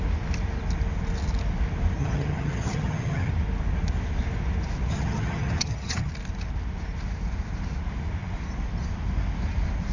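Steady low rumble with scattered light clicks and taps from a fishing rod being handled. The rumble drops suddenly about five and a half seconds in.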